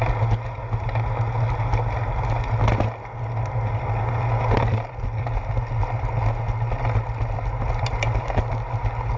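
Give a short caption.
Riding noise of a bicycle on a wet sidewalk, heard through a handlebar-mounted GoPro: a steady low rumble of wind and road vibration with many small knocks from bumps in the pavement.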